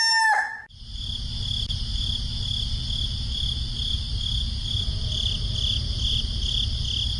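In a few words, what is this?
rooster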